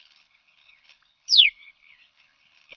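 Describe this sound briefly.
Common tailorbird calls.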